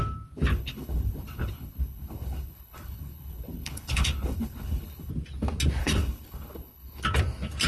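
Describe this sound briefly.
Scattered knocks, clicks and rustling from hands working a steel grill guard mounting bracket against the vehicle's frame.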